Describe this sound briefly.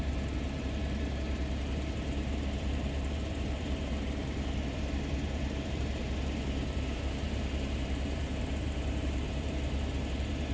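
Aircraft engine running steadily in flight, a loud, unchanging low drone with a faint steady whine above it.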